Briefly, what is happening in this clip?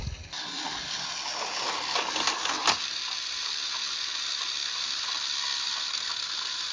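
Battery-powered Plarail toy trains whirring as their small motors and gearboxes drive them along plastic track.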